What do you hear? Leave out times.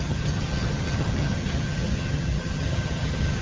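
Manifest freight train's cars (covered hoppers, boxcars, tank cars) rolling past a grade crossing, heard from inside a car: a steady low rumble of wheels on rail with clickety-clack over the rail joints.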